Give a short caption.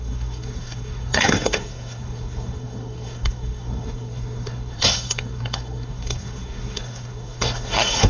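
Plastic snap-fit clips of a laptop's bottom cover clicking and snapping as the case is pried apart at the seam: scattered sharp clicks with small scrapes between them, over a steady low hum.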